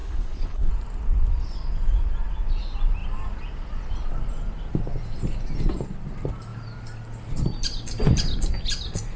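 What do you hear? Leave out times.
Birds chirping faintly over the low rumble of a bicycle ride.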